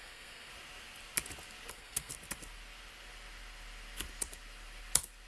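Computer keyboard typing: about eight irregular keystrokes, with a louder key press about four and a half seconds in, over a faint steady hiss.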